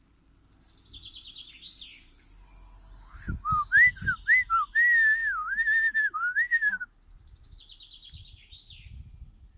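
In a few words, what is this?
bird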